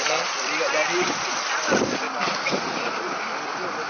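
Indistinct voices of several people chatting beside a wood campfire, over a steady hiss, with one voice briefly louder about two seconds in.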